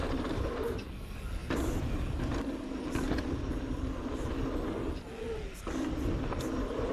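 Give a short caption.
Mountain bike riding fast downhill on a dirt trail: a steady rush of wind and rolling rattle.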